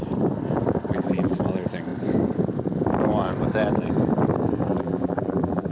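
An indistinct voice talking, with steady rustling noise on the microphone as the phone is carried and handled.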